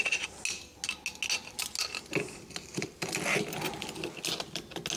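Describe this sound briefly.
Metal hand tools and engine parts clinking and knocking on a workbench while a motorcycle engine is taken apart: scattered light clicks.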